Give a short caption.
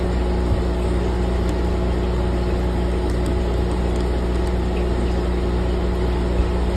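Steady low hum of aquarium equipment.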